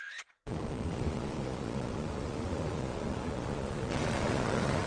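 Atlantic surf breaking and washing up the beach, a steady rush of noise that comes in about half a second in and grows a little louder near the end.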